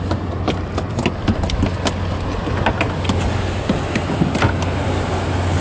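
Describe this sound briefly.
A small leatherjacket flopping on a fiberglass boat deck as it is grabbed at, making scattered light slaps and knocks, over a steady low hum.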